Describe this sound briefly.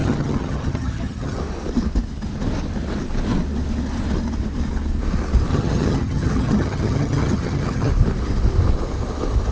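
Wind buffeting the camera microphone during a fast toboggan descent, mixed with the steady hiss and scrape of the sled's metal runners on packed snow. Scattered short knocks and rattles come from the sled going over bumps.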